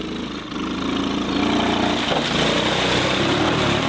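Small ride-on tractor's engine running, picking up in revs about a second in and holding there as it drives into the mud.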